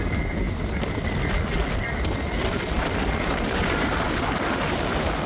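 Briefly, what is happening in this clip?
Steady rumbling noise with wind buffeting the microphone.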